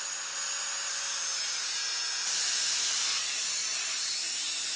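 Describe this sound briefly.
A handheld power cutting tool running and cutting through the steel tubing of an IBC tote cage.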